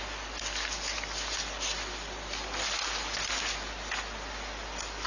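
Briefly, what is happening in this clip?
Sheets of paper being handled and sorted close to a microphone: scattered crisp rustles and sharp clicks.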